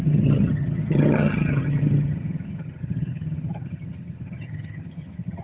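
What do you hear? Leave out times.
Small motorcycle engine revving in surges as it is ridden and paddled along a muddy track.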